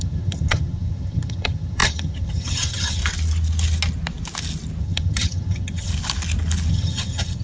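Dry pack rat nest material crackling and snapping, with irregular rustles and two sharp cracks about a half and one and a half seconds in.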